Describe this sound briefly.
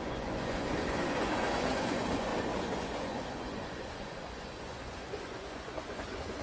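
Freight cars of a long mixed freight train rolling past close by: a steady rumble of steel wheels on rail with rapid clicking over the rail joints, growing louder and quieter in slow waves.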